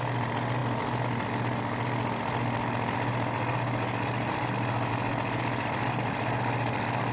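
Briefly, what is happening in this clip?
A vehicle engine idling steadily, with no revving or change in pitch.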